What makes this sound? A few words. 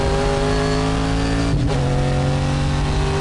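race car engine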